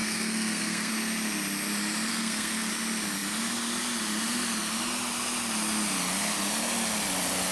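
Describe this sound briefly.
John Deere Pro Stock pulling tractor's turbocharged diesel engine running flat out under load as it drags the sled. The engine pitch wavers up and down over a steady high whine.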